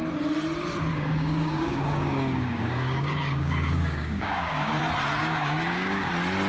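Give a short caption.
Drift cars' engines revving hard, the pitch rising and falling again and again with the throttle, over steady tyre screech as the cars slide sideways through the bends.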